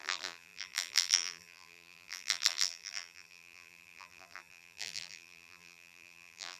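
Light taps and clicks in small clusters as small clay figures are set down into a cardboard box, over a faint steady high-pitched whine.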